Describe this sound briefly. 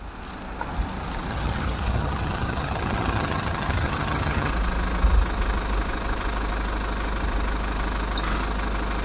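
Engine running steadily with a deep rumble, like heavy machinery idling.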